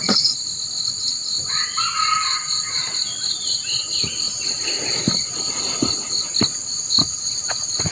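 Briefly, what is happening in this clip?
Steady chorus of tropical insects: a continuous high-pitched buzz with a fast, even pulse.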